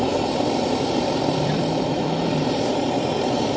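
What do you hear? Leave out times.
Handheld gas brazing torch burning steadily with an even rushing sound as it heats a copper pipe joint on an air-conditioner condenser coil for brazing.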